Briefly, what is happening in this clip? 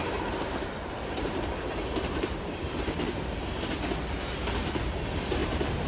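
Fast BNSF freight train passing up close.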